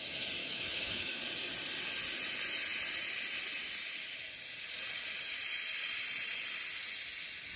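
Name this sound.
steam locomotive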